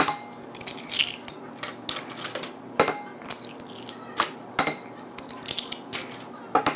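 Eggs being cracked one after another into a glass mixing bowl: a run of faint, sharp taps and shell cracks, irregularly spaced, about one or two a second.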